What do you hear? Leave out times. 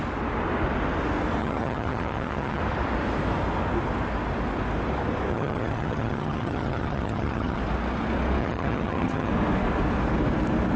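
Steady street traffic noise with buses' engines running by.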